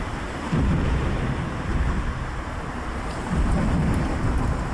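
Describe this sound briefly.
Wind buffeting an action camera's microphone.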